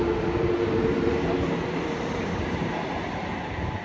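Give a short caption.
ICF-built electric multiple unit (EMU) local train running past close by.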